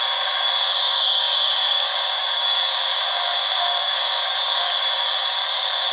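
Sycamore spatula blank being sanded against a 5-inch sanding disc spinning on a wood lathe, its edges being profiled: a steady rubbing rasp with a high whine running through it.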